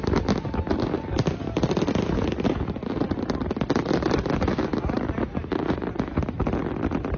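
Aerial fireworks display: a rapid, continuous barrage of overlapping bangs and crackles with no gaps. Near the end a steady high whistle comes in over it.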